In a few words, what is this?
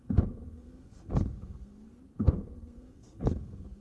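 windshield wiper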